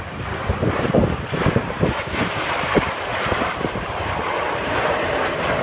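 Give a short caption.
A formation of jet aircraft passing overhead.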